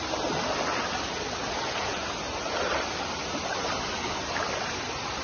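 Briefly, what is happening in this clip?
Steady rush of a waterfall's falling water.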